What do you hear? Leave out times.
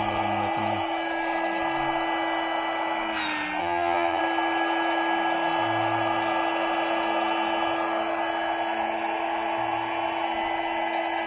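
Car-powered electric air pump running steadily as it inflates an air mattress toward full, a constant whine with hiss.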